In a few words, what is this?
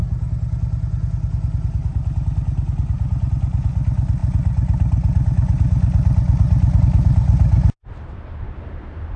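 motorcycle engine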